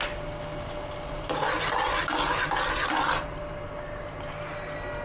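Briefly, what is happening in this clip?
Black coffee bubbling at the boil in a steel saucepan.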